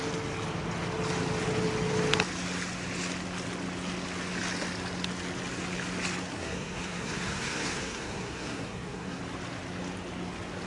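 Tugboat diesel engines humming steadily over wind and the wash of water. About two and a half seconds in, the sound breaks off suddenly and a lower steady hum carries on.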